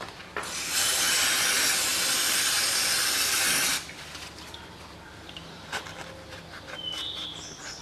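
Aerosol spray can hissing in one steady burst of about three seconds that starts about half a second in and cuts off suddenly, then a rag rubbing and a few light knocks while the oily sump is wiped.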